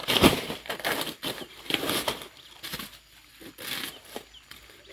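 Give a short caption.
Tearing and rustling as the outer sheaths are peeled off a felled banana trunk, mixed with the crackle of dry banana leaves being handled and stepped on. It comes in irregular bursts.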